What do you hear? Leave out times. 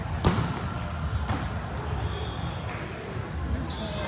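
Indoor volleyball being played: sharp slaps of the ball being hit and thumping on the floor, several times.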